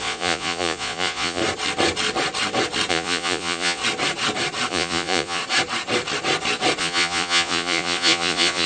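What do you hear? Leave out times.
Hand saw cutting through wood in quick, steady back-and-forth strokes.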